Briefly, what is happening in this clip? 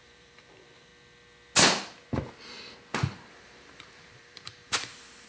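Short bursts of compressed air hissing at the Schrader valve on an AN hose test plug as the hose is pressurised to about 20 psi, with small clicks of the air fitting on the valve. There are three sharp bursts.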